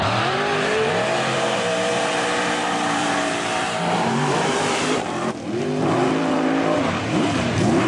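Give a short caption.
Mega truck engines running wide open at full throttle, revving up in pitch and falling back again and again as the trucks launch and accelerate.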